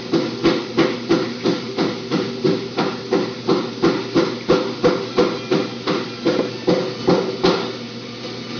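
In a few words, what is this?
knocking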